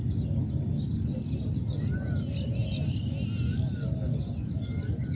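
Birds chirping repeatedly in short arching calls over a steady low rumble of outdoor background noise.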